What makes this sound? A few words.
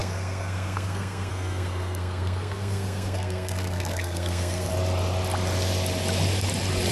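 fish splash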